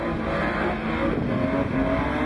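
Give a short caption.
BMW E36 325i straight-six engine revving hard through a drift.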